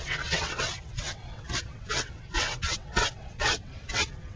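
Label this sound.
scraping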